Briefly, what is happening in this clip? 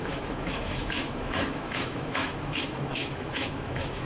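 Kitchen knife chopping green onions on a plastic cutting board.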